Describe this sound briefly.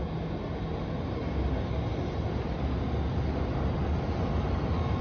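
BART Fleet of the Future eight-car electric train pulling into an underground station.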